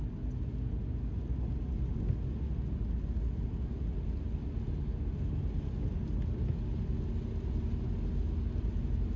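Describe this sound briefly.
A car driving, with a steady low rumble from the engine and road. The engine note rises a few times as the car accelerates.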